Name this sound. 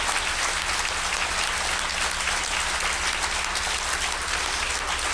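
applause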